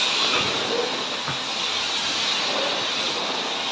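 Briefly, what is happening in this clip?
Miele S800 canister vacuum cleaner running while its floor head is pushed back and forth over a rug.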